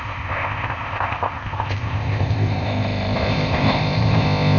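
Adventure motorcycle engine climbing a steep gravel mountain pass, its steady engine note growing louder as the bike approaches. Two short sharp clicks sound about a second in.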